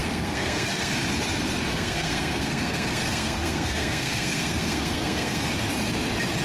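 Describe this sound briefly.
CSX intermodal freight train passing close by, its container well cars and trailer-carrying flatcars rolling past in a steady, loud rumble of steel wheels on rail with clickety-clack over the rail joints.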